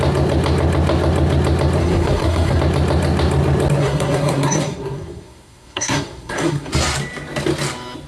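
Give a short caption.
Janome Memory Craft 9900 computerised sewing machine sewing a straight quilting stitch at a steady speed.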